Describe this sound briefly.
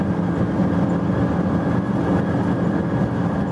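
Harvester running steadily as its belt pickup feeds in a windrow of dry grass, heard from inside the cab: an even machine drone with a thin high whine over it.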